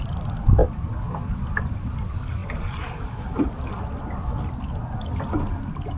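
Water trickling and lapping along the hull of a small boat under way, over a low rumble, with one soft knock about half a second in.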